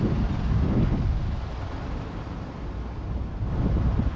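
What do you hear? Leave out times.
Buses driving past close by, their diesel engines running and pulling away.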